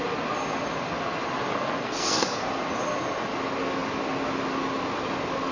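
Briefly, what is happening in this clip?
Steady ventilation hum and background noise of a large exhibit hangar.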